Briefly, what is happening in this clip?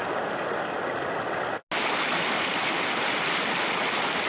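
Shallow, rocky stream flowing steadily, a loud even rush of water.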